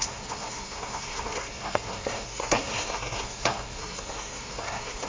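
Scattered light clicks and taps of a socket wrench working against metal as a motorcycle's starter mounting bolt is broken free and loosened.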